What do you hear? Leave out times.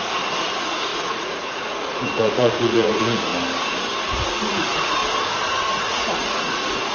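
Handheld hair dryer blowing steadily, a continuous rush of air with a steady motor whine.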